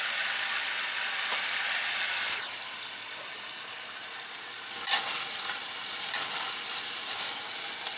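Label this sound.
frying oil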